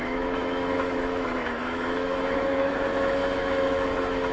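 Babetta 210 moped's 50 cc two-stroke single-cylinder engine running while riding, its note climbing slightly at the start and again about two seconds in, then holding steady.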